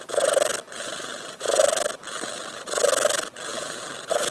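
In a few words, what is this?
cat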